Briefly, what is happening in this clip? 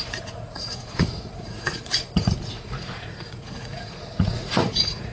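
Scattered metal clinks and clunks, about seven in all, as hand tools and the cylinder head of a Victa two-stroke lawn mower engine are worked on and handled on a workbench.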